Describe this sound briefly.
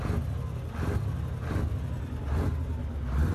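Heavy truck's diesel engine running, heard close to its triple chrome exhaust pipes: a deep steady note with repeated short surges in loudness.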